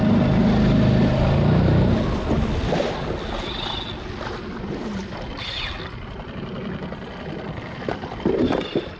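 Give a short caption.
Small Suzuki outboard motor running steadily with the skiff under way, water rushing along the hull.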